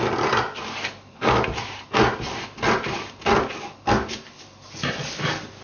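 Scissors cutting through brown paper pattern, a series of short crisp snips about one every half to three-quarters of a second.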